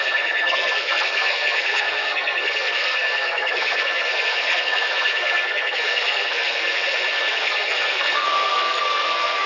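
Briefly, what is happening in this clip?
Lo-fi noise piece: a dense wash of hiss under a steady high alarm-like tone and a fast pulsing buzz.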